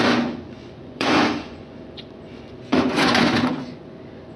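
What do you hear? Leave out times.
Irregular knocks and rattling impacts on a CRT monitor's cabinet, about a dozen strikes, several coming in quick clusters.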